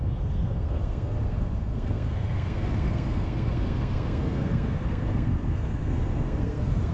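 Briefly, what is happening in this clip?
Motorcycle riding noise: the engine runs at road speed under a steady rush of wind on the camera's microphone, with a constant low rumble.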